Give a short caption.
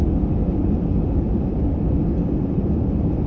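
Jet airliner's engines and runway rumble heard from inside the cabin during the takeoff roll: a loud, steady, deep rumble.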